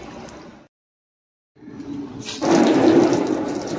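Water spraying from a garden hose nozzle onto a car's painted panel as a steady hiss. It fades and cuts to silence about a second in, then returns and is louder for the second half.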